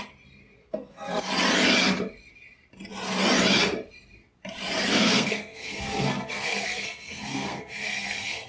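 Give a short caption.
Whetstone on a guided-rod sharpener stroked along the edge of a steel guillotine blade, sharpening it with a gritty scraping. It starts with four long, slow strokes.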